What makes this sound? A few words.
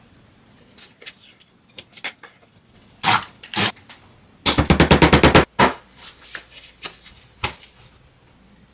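hand blender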